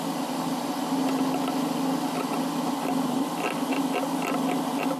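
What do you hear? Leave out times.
Steel needle tool scratching and picking at carved stone, an irregular run of small ticks and scrapes over a steady low hum.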